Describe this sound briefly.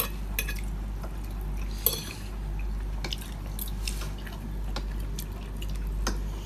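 A person eating pizza close to the microphone: chewing and small mouth clicks, with a few short crackly bursts scattered through, over a steady low hum.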